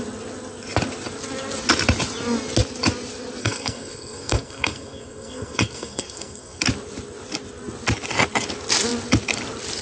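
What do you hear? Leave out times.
Wild honeybees buzzing in a steady low hum around their disturbed nest.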